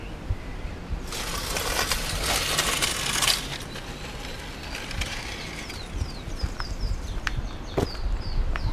levada east from Camacha - wilted branch
a wilted branch floating down the levada dragging garbage. as it passed under a concrete footbridge every few seconds it made a scratching sound.